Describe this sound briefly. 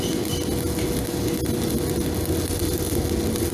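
Stick (shielded metal arc) welding: a few scattered clicks and taps.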